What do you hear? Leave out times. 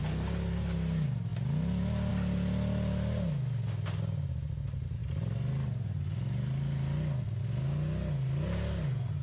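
Side-by-side UTV engine revving up and down in repeated throttle blips while rock crawling up a slick creek-bed trail.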